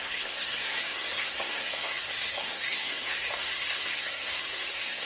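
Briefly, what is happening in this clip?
Whole basasong fish shallow-frying in hot oil: a steady sizzle full of small pops and crackles.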